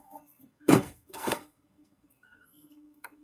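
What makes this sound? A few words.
fence energizer cover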